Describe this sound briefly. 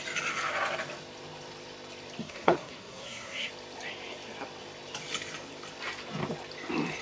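A metal spoon stirring and scraping in a stone mortar, mixing seasoning into chili paste, with a few sharp clinks against the stone. A steady trickle of water and a low hum run underneath.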